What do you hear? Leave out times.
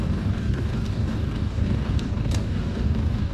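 Small boat's outboard motor running steadily at low speed, a constant low hum.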